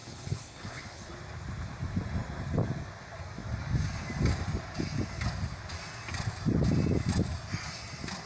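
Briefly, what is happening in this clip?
The C62 2 steam locomotive passes close at low speed, its sound growing as it comes near.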